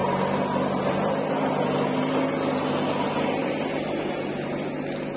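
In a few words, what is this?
backhoe loader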